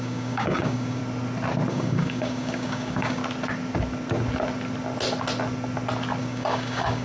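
Handling noise on a workbench: a scattered series of light clicks and knocks as test leads, a battery and a plastic-cased multimeter are moved and set down on a rubber mat, over a steady low hum.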